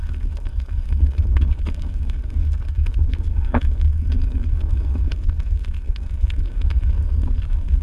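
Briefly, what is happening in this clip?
Underwater ambience: a steady, muffled low rumble of moving water, with faint scattered clicks and crackles.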